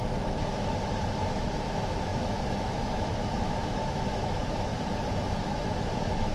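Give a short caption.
Steady, unchanging hum of a running machine or fan.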